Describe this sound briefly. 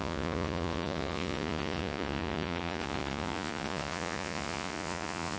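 Surf breaking and washing up a beach, with wind buffeting the microphone in a steady low rumble.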